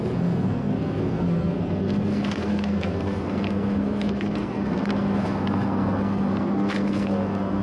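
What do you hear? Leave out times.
A steady low engine hum, as of a vehicle idling, with scattered light clicks over it.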